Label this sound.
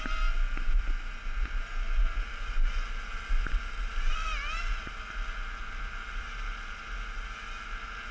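drone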